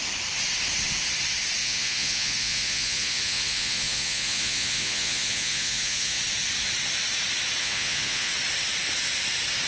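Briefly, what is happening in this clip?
Handheld plasma cutter cutting and beveling steel on a loader bucket edge.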